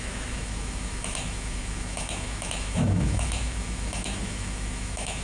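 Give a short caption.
Computer mouse clicking as lines are drawn in pattern-making software.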